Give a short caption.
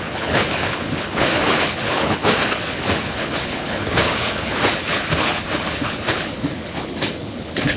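Paper towel rustling and crinkling as it is handled and shaken open, in stretches.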